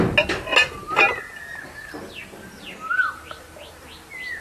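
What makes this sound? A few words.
bird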